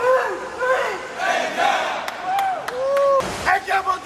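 A swim team shouting a cheer together: a crowd of young voices yelling short calls in a steady rhythm, about two a second, with one longer drawn-out shout about three seconds in.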